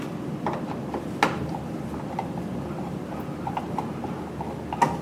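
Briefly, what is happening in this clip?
Scattered light clicks and taps of a screwdriver working the screws on an oil burner's metal housing.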